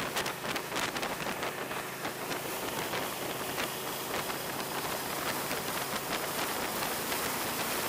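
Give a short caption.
Wind rushing over the microphone of a camera mounted on a motorcycle at highway speed, with the motorcycle engine's steady drone underneath.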